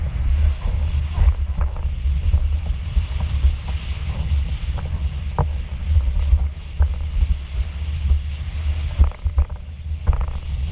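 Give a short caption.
Heavy wind buffeting on a boom-mounted camera's microphone, with a steady hiss of water rushing past a windfoil board, and scattered sharp knocks.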